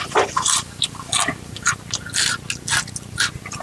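Cheez-It crackers being chewed: a faint, irregular run of dry, crisp crunches.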